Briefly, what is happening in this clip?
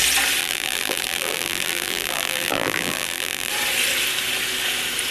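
Seasoned shrimp sizzling in hot grape seed oil in a frying pan.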